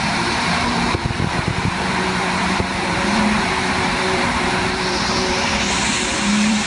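Steady loud rushing noise, like a machine or fan running, with faint pitched tones underneath; the hiss brightens near the end.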